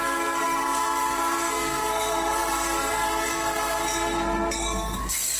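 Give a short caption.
Air horn of a Norfolk Southern EMD SD40-2 diesel locomotive leading a freight train.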